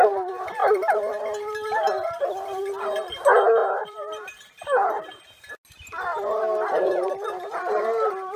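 A pack of Gascon Saintongeois hounds baying on wild boar, several voices overlapping in long, drawn-out calls that break off briefly about five seconds in.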